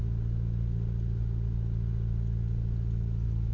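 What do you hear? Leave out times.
Mooney light aircraft's piston engine running steadily on a ground test run after months of standing unused.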